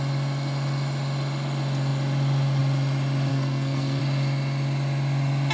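Heavy truck's diesel engine running hard at low speed, working up a steep climb; a steady, even drone, with a couple of short clicks near the end.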